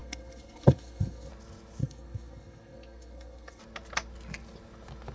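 Oracle cards being shuffled and laid down on a cloth-covered table: scattered light taps and clicks, the sharpest about half a second in, over a faint steady hum.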